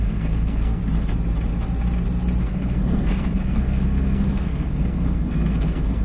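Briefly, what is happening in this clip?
Inside a moving car: the engine running and the tyres rumbling over brick paving, a steady low drone whose pitch drifts gently up and down with speed.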